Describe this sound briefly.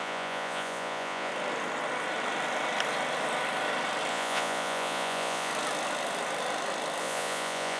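Small engines idling steadily under a background of crowd chatter.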